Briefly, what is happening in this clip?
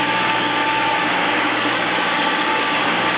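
Gutbrod 2600 DS garden tractor's engine running steadily under load, with its mid-mounted mower deck cutting grass.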